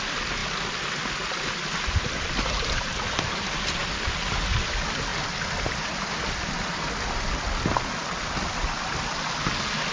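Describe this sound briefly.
Steady rushing noise of running water, like a small stream, with a few faint ticks scattered through it.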